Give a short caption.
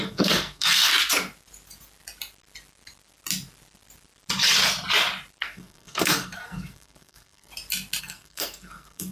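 Lego plastic pieces clicking and clattering as the helicopter's rotor blades are handled and fitted together: scattered small clicks.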